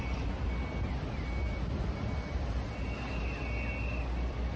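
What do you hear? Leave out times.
Street traffic heard as a steady low rumble.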